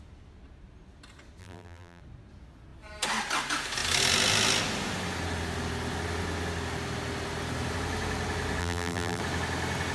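Toyota 2TR-FE 2.7-litre four-cylinder petrol engine cold-started: brief cranking about three seconds in, catching with a loud flare of revs, then settling to a steady idle. The start carries a rattling, tapping noise from the front of the engine, the sign of a slack timing chain from a failing chain tensioner.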